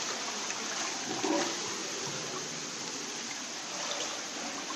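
Steady hiss of running water in a flooded house, with one brief louder sound about one and a half seconds in.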